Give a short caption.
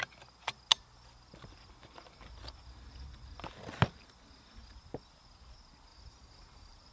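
Scattered sharp clicks and light knocks from a cardboard cartridge box and rounds being handled on a wooden shooting bench, over a steady high chirring of crickets.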